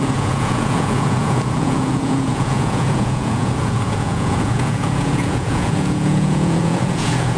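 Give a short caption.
Car engine heard from inside the cabin, accelerating hard through the gears: its pitch climbs repeatedly.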